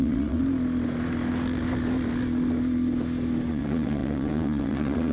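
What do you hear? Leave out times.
Onboard sound of a Kawasaki KFX 700 sport quad's V-twin engine riding a dirt trail, holding a steady high note under throttle.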